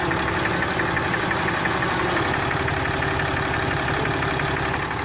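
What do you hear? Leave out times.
Brand-new 6.7 L Cummins inline-six turbo diesel, about 1,200 miles on it, running.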